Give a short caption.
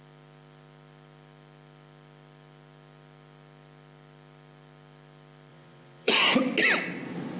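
Steady electrical hum from the microphone and sound system, several even tones held without change.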